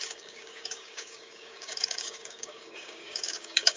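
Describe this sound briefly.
A cloth rubbing cooking oil into a deodar-wood cutting board on a stone countertop, with scattered light clicks and knocks as the board is handled.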